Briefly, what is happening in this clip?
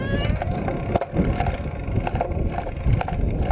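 Wind buffeting the microphone of a handlebar-mounted action camera on a moving trail-a-bike, with the bike's rattles and clicks over the road.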